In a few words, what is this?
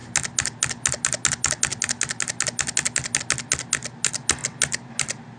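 computer keyboard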